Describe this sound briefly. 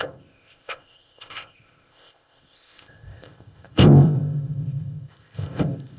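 Corded angle grinder cutting steel at the backhoe bucket's pivot linkage.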